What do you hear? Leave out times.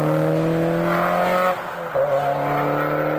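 Subaru Impreza rally car's turbocharged flat-four engine under hard acceleration as the car passes and pulls away, the pitch rising steadily in each gear.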